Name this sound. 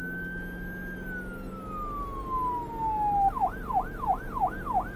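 police siren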